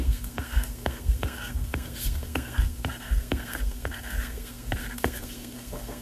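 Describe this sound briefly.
Stylus writing on a tablet's glass screen.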